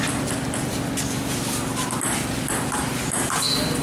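Table tennis ball hitting paddles and the table during a rally: sharp clicks, a few sparse ones at first, then a quicker run of hits in the second half. A steady low hum sits underneath.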